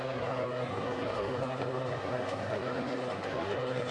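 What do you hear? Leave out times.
Hitachi Kiesel KMC520 high-reach demolition excavator running steadily, its engine and hydraulics giving a constant drone.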